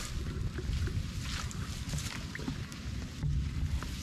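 Grass rustling and shallow water sloshing as someone moves through a flooded field, over a low rumble. There is a dull knock about three and a half seconds in.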